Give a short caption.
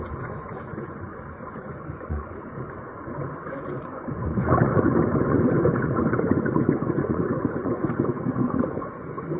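Scuba diver breathing through a regulator underwater.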